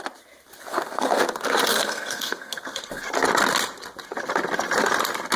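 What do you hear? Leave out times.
Small plastic Littlest Pet Shop figures and stands clattering and tumbling out of a cardboard shipping box as it is tipped and shaken, in repeated bursts of clicks mixed with cardboard scraping and rustling.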